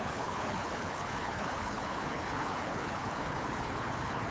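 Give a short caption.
Steady outdoor background noise, an even hiss over a low rumble.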